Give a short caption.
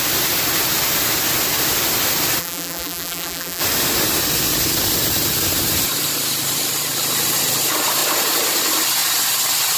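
Fodder chopper driven by a 6.5 HP Matrik single-cylinder petrol engine, running at speed while chopping plant material: a steady, loud, rushing noise of engine and spinning blades.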